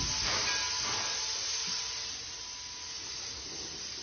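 Steam locomotive venting steam with a steady hiss over a low rumble. The hiss eases down about halfway through, then holds.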